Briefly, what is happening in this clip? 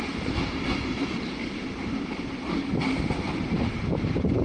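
NS Mat '64 (Plan V) electric multiple unit pulling away from the platform, its motors whining over the rumble of the wheels, the sound fading steadily as it draws off into the distance.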